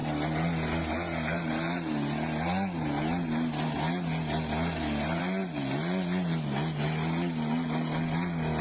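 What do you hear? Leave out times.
Engine of a large radio-controlled aerobatic model plane held in a nose-up hover, its pitch wavering up and down as the throttle is worked.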